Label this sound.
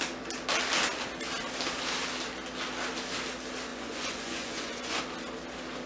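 plastic bag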